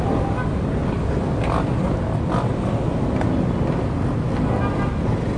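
Many motorcycle engines running and revving together as the field pulls away from the start grid, a dense steady rumble. Short higher-pitched tones sound near the start and again near the end.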